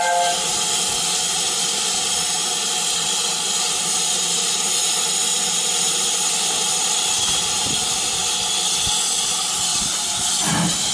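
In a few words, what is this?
steam locomotive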